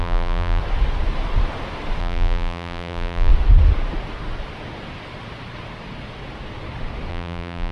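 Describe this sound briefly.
Wind on an outdoor nest-camera microphone: a steady rushing hiss.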